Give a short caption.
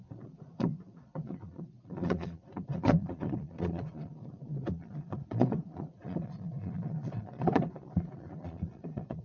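Hands working on wiring and fittings inside a fibreglass boat locker: irregular knocks, clicks and rustling over a low steady hum.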